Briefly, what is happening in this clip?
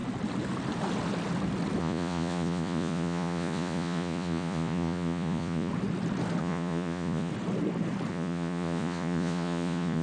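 Boat engine running steadily with a low drone over rushing river water and wind buffeting the microphone.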